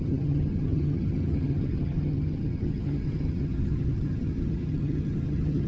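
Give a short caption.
Airliner cabin noise on the approach to landing: a steady, loud, low rumble of engine and air noise heard from inside the cabin.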